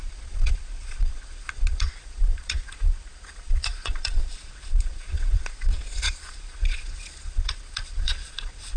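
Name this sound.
whistle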